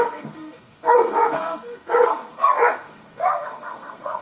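Doberman barking, five barks in quick succession, roughly one a second.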